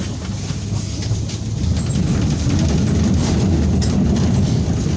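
Steady low rumble of a city bus in motion, heard from inside the cabin: engine and road noise, growing somewhat louder about halfway through.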